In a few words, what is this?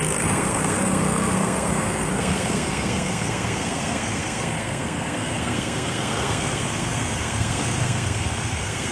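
traffic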